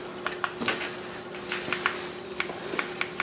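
Light, irregular metal clicks and taps, two to four a second, from hand tools (locking pliers and a ratchet) being handled on a wheelchair caster fork and stem nut, over a faint steady hum.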